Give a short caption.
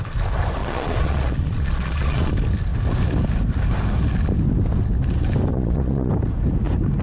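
Wind buffeting a ski-mounted action camera's microphone during a fast downhill run, with the hissing scrape of skis carving turns on groomed snow.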